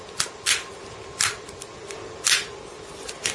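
Kingston DataTraveler 100 G2 USB flash drive's retractable slider being pushed back and forth, giving a series of sharp plastic clicks. The clicks come irregularly, a louder one about every second with fainter ones between, as the connector slides out and in.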